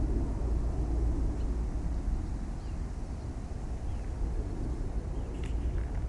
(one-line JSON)
{"title": "birds, flying jet", "date": "2010-06-16 13:37:00", "description": "愛知 豊田 bird jet", "latitude": "35.14", "longitude": "137.15", "altitude": "89", "timezone": "Asia/Tokyo"}